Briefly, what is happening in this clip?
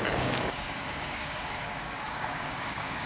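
Steady distant city traffic noise.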